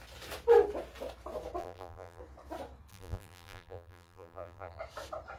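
Shamo chickens clucking: a loud call about half a second in, then a string of short clucks that quickens near the end.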